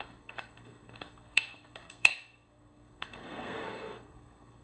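Small clicks of a plastic screw cap being twisted shut on a coconut water carton, then two sharp knocks as the carton is set down on the table, about a second and a half and two seconds in. About a second of scraping follows, as the bowl is moved on the table.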